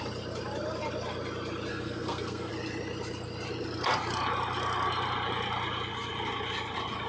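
Powertrac 434 DS Plus tractor's diesel engine running steadily while hauling a trailer loaded with soil, with one sharp knock a little after halfway.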